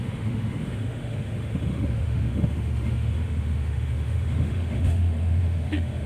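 A semi-sleeper coach bus on the move, heard from inside the passenger cabin: a steady low rumble of engine and road noise, with a few faint clicks near the end.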